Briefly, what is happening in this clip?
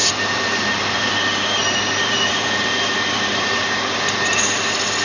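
Edo-kiriko glass cutting: a spinning cutting wheel runs with a steady hum while a glass watch-dial blank is held freehand against it, the glass grinding on the wheel with a steady high whine.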